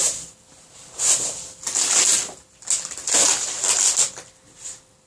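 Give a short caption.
Plastic bag crinkling and rustling as it is handled, in about five short bursts.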